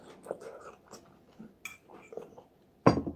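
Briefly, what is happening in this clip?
A person chewing a mouthful of food close to the microphone, faint and wet.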